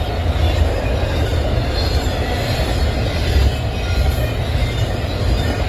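Intermodal freight train's well cars, loaded with trailers and stacked containers, rolling past: a steady noise of steel wheels on the rails.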